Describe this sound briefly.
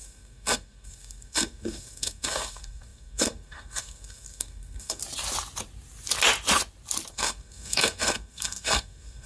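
Pink clay slime being stretched, folded and pressed by hand. It gives off scattered small pops and crackles with sharp snaps now and then.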